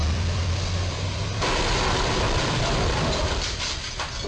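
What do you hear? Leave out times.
Box truck engine running as it approaches.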